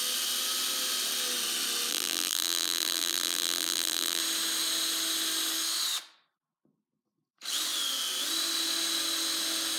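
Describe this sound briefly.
DeWalt 18V cordless drill boring holes into a solid oak block, in four long runs with short pauses between them.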